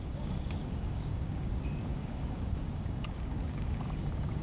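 Open-air ambience on a small fishing boat: a steady low rumble of wind and water around the hull, with faint high bird chirps now and then.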